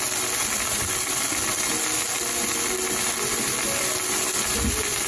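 Chopped roast pork and sliced ham sizzling quietly on the hot griddle plate of a Ninja Foodi XL Pro Grill & Griddle set to 350°F. It is a steady, faint frying hiss with light crackles as liquid on the plate cooks off.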